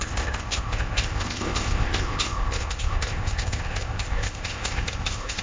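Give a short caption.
CC201 diesel-electric locomotive running with a low, steady rumble while shunting coaches.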